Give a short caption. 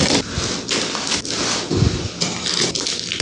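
A tape-sealed cardboard shipping carton being torn open by hand. Packing tape rips and cardboard flaps crackle and rustle in an irregular run of rasps.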